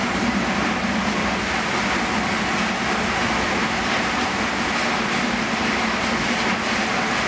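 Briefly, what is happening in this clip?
Taconite pouring from a loadout chute into moving railroad ore cars: a loud, steady rush of falling material mixed with rail-car and machinery noise.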